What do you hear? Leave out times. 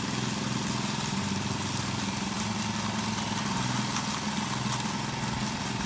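Small petrol engine of a walk-behind power trowel running steadily while its rotating blades finish fresh concrete.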